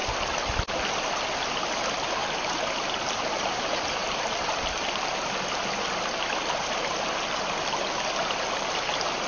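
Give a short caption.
Shallow mountain stream flowing over stones, a steady, even rush of water with trickling.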